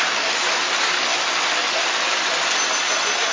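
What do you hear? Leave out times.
Steady whirring and rattling of toy trains and motorized layout accessories running on a large model railroad layout.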